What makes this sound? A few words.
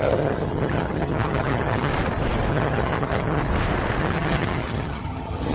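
truck air horn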